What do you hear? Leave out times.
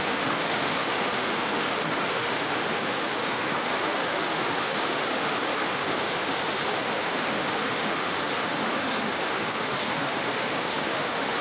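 Steady rain falling on wet pavement, an even continuous hiss, with a couple of faint ticks.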